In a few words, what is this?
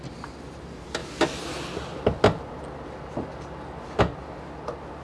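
wiring connector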